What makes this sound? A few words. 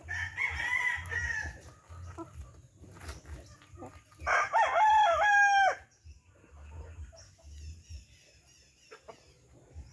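rooster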